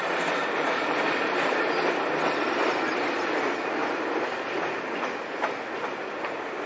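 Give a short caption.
Conrail mixed freight train of boxcars, covered hoppers and tank cars rolling steadily past, a continuous rumble of steel wheels on rail with clickety-clack over the joints.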